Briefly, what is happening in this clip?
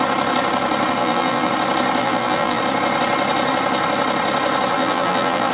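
Semi truck's diesel engine idling steadily, with a flame torch burning as it heats the frozen air brakes in deep cold.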